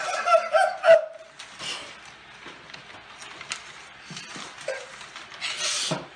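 High-pitched, drawn-out whimpering cries from an emotional person, with a rustle of paper about five and a half seconds in.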